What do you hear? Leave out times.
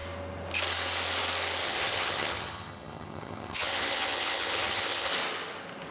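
Mensela ID-L1 cordless impact driver hammering a 20 cm wood screw into a wooden fence post.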